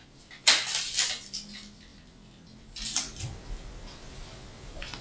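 A few faint, scattered rustles and soft clicks: latex-gloved hands handling and stretching a thin, rubbery skin peeled from a plastic bottle, with a soft low thump about halfway through.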